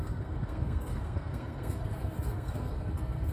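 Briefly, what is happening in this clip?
Class 31 diesel-electric locomotive running as it draws a train toward the listener, its engine rumble growing steadily louder.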